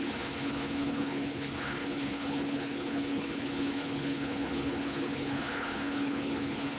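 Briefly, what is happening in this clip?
Steady mechanical hum, like a small motor or fan running, with no change throughout.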